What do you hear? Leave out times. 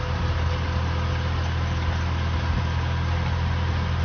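Tractor engine running steadily under load, driving a Brevi power harrow through the PTO as its rotating tines till the soil. A steady low drone carries a thinner steady tone above it.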